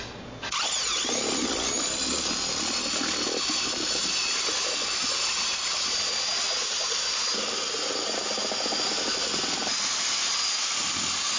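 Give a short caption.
Old corded electric drill turning a long steel rod to mix batter in a metal bowl.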